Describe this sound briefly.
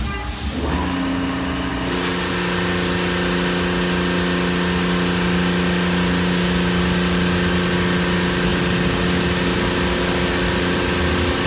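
Karcher CBC rollover car wash on its high-pressure wash pass.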